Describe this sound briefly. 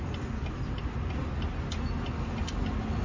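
Inside the cab of a Volvo semi truck on the move: steady diesel engine drone and road rumble.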